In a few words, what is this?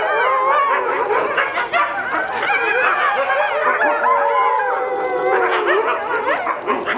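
wolf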